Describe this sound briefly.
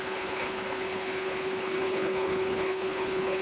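A vacuum-type electric machine running steadily: a single constant hum over a rush of air, swelling a little now and then.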